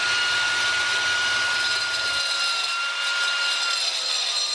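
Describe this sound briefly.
Corded angle grinder running with a steady high whine as it cuts through cast iron drain pipe.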